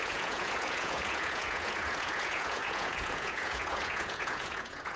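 Audience applauding, a dense, steady patter of many hands clapping that begins to fade near the end.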